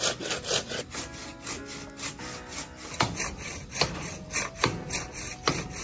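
Hand saw cutting through the trunk of a fallen lychee tree in steady back-and-forth strokes, about two and a half a second.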